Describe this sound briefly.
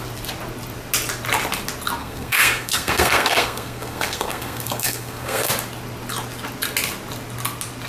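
Boiled crawfish shells cracked and peeled apart by hand, close up: irregular sharp crackles and snaps that come in clusters, with quiet gaps between them.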